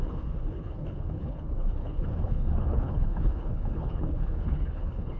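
Car cabin noise while driving slowly over a rough, potholed road: a steady low rumble of tyres and engine.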